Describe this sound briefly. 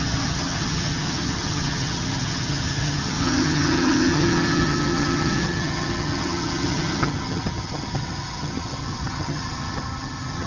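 Evinrude 115 hp outboard motor running steadily at about half throttle under way, with wind and water noise.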